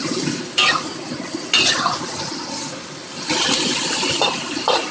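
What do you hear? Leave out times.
A metal spatula scraping and knocking against a wok while stir-frying bitter melon, egg and tomato, over a steady frying sizzle. Several sharp scrapes stand out.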